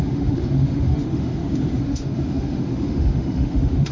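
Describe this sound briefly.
Steady cabin noise of a Boeing 737-900 in flight, heard at a window seat over the wing: the rumble of its CFM56-7B turbofan engines and the airflow, with the aircraft on its descent toward landing.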